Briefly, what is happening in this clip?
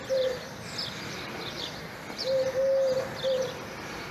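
Birdsong: small birds chirping and trilling in quick bursts.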